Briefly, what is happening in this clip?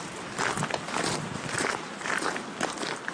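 Footsteps on a forest path, a series of irregular crunching steps.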